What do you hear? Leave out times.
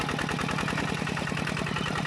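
Kubota RT140 Plus single-cylinder diesel engine on a two-wheel walking tractor, chugging with an even beat of firing strokes.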